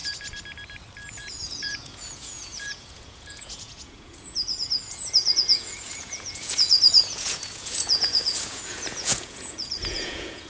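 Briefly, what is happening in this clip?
Songbirds singing repeated phrases of quick, falling high chirps, with a few single sharp knocks of a hand digger cutting into turf and soil.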